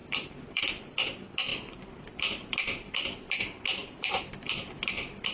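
Keys struck on a keyboard: about twenty sharp keystrokes at a steady typing pace of roughly three a second, with a short pause about one and a half seconds in.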